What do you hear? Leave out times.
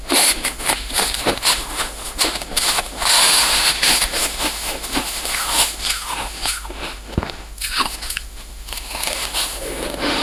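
Close-miked crunching of soft, snow-like white ice being bitten and chewed, mouthful after mouthful. The crackly crunches come in runs.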